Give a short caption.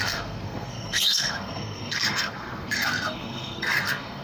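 Rainbow lorikeets calling in a rapid, irregular series of short, high-pitched calls as they feed.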